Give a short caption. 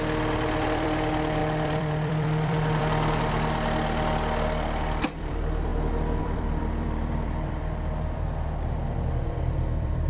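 Caterpillar 289D compact track loader's diesel engine idling steadily.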